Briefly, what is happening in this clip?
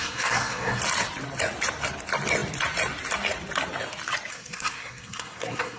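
Giant panda eating a raw carrot: steady crunching and chomping.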